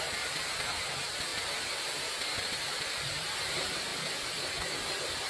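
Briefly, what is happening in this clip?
Dundelbach waterfall: falling water rushing and splashing in one steady, unbroken hiss, heaviest in the high end.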